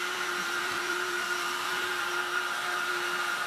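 Handheld hot-air gun with a narrow nozzle tip running steadily: a rush of air over a constant motor hum. It is heating a plastic test piece until the plastic softens.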